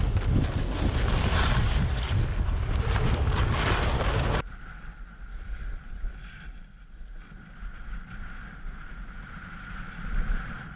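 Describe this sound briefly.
Wind buffeting an action camera's microphone and a snowboard sliding and scraping over packed snow on a downhill run.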